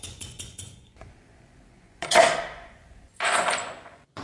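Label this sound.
hammer on anvil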